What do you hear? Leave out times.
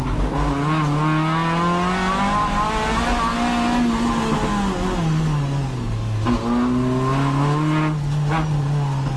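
Renault Clio 172's 2.0-litre four-cylinder engine heard from inside the stripped cabin under hard track driving, its revs climbing and falling over and over with gear changes and lifts for corners.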